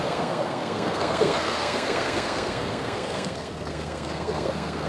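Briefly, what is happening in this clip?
Boat engines running as the boats motor through choppy water, over the steady wash and splash of the waves and wind buffeting the microphone.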